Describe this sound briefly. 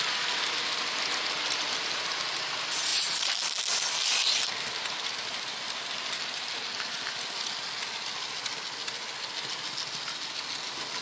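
Train running on rails.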